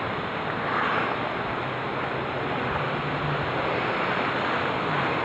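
Steady rushing noise like wind on the microphone, with a faint, on-and-off buzzing hum of honeybees flying around their hive.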